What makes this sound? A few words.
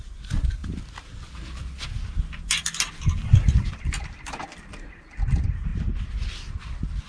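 mallet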